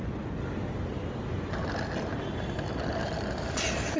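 Low steady background noise, then a short burst of laughter near the end: about six quick 'ha' sounds, each falling in pitch.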